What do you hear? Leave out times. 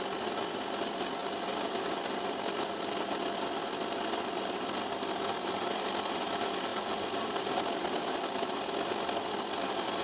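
A few clicks and knocks as a cutter is fitted in the milling machine's drill chuck.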